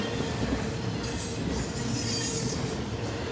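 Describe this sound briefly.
A BNSF intermodal freight train's loaded well cars and trailer flats rolling past close by at speed: a steady, loud rumble and clatter of wheels on rail.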